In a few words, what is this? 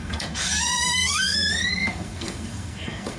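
door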